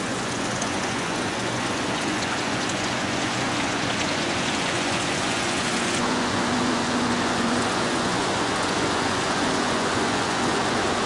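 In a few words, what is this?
water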